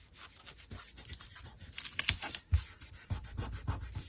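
Fingertips rubbing and pressing a paper sticker label down onto cardstock: quiet, irregular scratchy strokes that get a little firmer toward the end.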